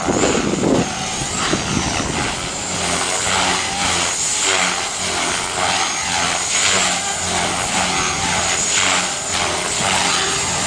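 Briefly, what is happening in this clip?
A 450-size radio-controlled helicopter in flight: a steady high whine from its motor and gears over the rushing of its rotor blades, which swells several times as it manoeuvres.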